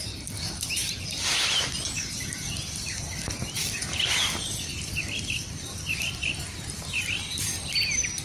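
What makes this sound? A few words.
birds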